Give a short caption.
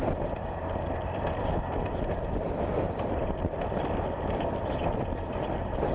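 Side-by-side UTV engine running with a steady low drone while driving up a rocky dirt trail, with constant rumble from the tyres and chassis over the stones.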